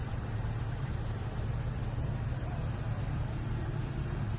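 Vehicle engine idling: a steady low hum under a constant wash of noise.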